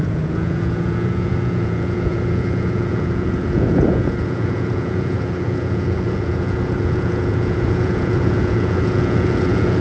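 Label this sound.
outboard motor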